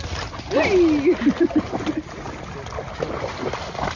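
Vizsla dogs splashing through shallow river water as they wade and swim. About a second in, a voice briefly calls out over the splashing, falling in pitch and breaking into a few short sounds.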